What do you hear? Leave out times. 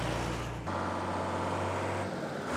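Mercedes-Benz MB trac tractors and Unimog trucks driving past one after another, their diesel engines growing louder as each approaches and fading as it pulls away.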